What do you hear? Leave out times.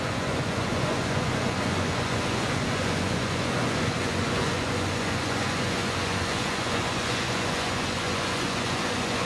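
Waste radiator recycling line running, its crusher and air separator making a loud, steady, even rush of noise with a faint steady hum under it.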